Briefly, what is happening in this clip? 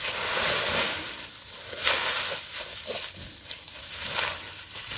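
Freshly cut long grass rustling and crackling as it is gathered into a large bundle and hoisted onto the back, with irregular swishes and sharp snaps of stems.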